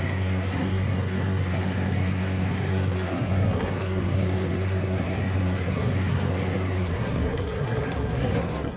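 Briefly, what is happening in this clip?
Toyota 2C four-cylinder diesel engine idling steadily, started through the rewired ignition switch.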